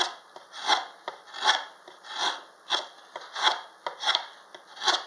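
Draw knife shaving a wooden spoon blank in short slicing strokes, about nine in a row at a steady pace of roughly one every 0.7 seconds, each a brief scrape of the blade through the wood.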